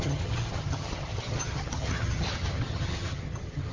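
Footsteps walking on a polished stone floor.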